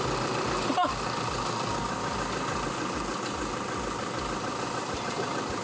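Vehicle engine running steadily while towing a wooden wagon, with a single sharp knock about a second in.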